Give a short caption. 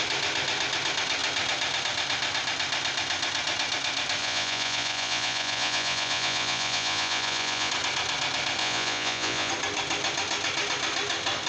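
Hydraulic excavators at work on rock: diesel engines running with a steady, rapid knocking.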